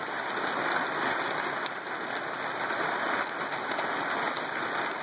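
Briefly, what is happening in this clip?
Steady rain falling in a thunderstorm: an even, continuous hiss of drops.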